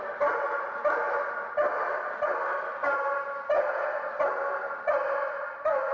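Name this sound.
dog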